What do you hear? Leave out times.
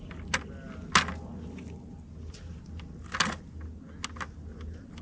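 Scattered sharp clicks and knocks, about five at uneven intervals, from handling things at a plastic bucket, over a steady low rumble.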